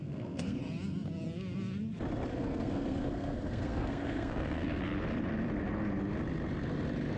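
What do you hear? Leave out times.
A motocross bike engine revving nearby.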